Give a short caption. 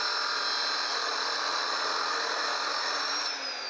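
Bosch abrasive cut-off saw (chop saw) cutting steel with a steady high whine.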